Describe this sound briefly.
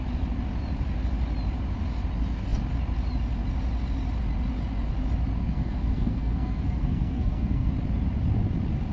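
Steady low rumble of ship and shipyard machinery, with a faint hum.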